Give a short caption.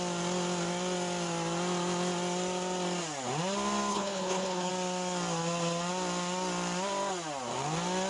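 Small two-stroke top-handle carving chainsaw running at high revs while cutting into a block of wood.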